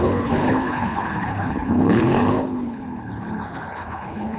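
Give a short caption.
Ford Mustang GT's 5.0 L Coyote V8 revved up and down again and again as the car is slid around in drifts.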